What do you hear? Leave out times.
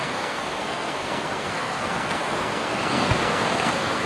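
Small waves washing onto a sandy beach.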